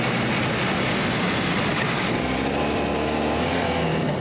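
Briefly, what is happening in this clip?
BMW F800GS parallel-twin engine running under way, over a steady rush of wind and road noise.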